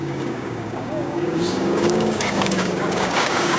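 Range Rover Classic's V8 engine heard from inside the cabin, revving up and pulling hard under load, its pitch rising and wavering as the load changes. From about one and a half seconds in, knocks and rattles come over it as the truck works over rough ground.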